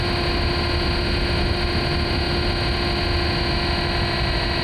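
Radio-controlled helicopter in flight, heard from on board: a steady motor whine with several held tones over a dense rush of rotor and wind noise, unchanging at a constant throttle.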